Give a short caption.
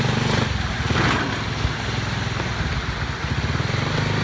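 Motorcycle engine of a motorized tricycle running steadily, heard from inside the sidecar while riding, with some clatter.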